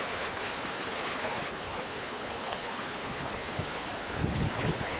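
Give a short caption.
Steady outdoor rushing noise of wind on the microphone.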